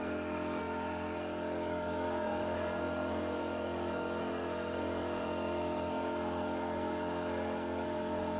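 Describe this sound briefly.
Air compressor running steadily with an even hum, feeding a spray gun that hisses as black paint is sprayed onto a car door.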